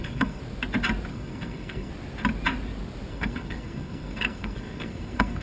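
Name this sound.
clicks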